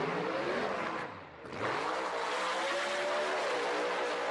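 Drag racing car's V8 engine revving with rising pitch, dropping away briefly about one and a half seconds in, then running loud at full throttle, its pitch climbing and then holding.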